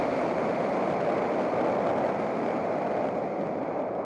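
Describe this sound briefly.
Wind noise from the airflow of a paraglider in flight, rushing over the pilot's pod harness and the camera microphone. It is steady, swelling and easing with the turns and gusts.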